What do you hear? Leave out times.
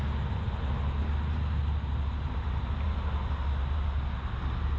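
Classic car engines running slowly close by, a steady low rumble, with traffic noise around them.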